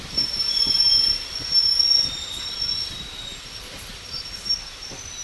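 Train wheels squealing on the rails: several thin, high-pitched squeals come and go over a steady low rumble of the moving train.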